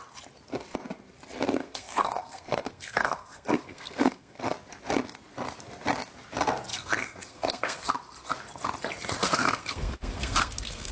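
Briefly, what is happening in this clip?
Crushed ice being bitten and crunched between the teeth.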